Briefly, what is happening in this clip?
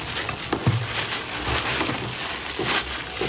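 Plastic bags crinkling and rustling as artificial fern sprays are handled and pulled out of a cardboard box, with scattered sharp clicks and light knocks.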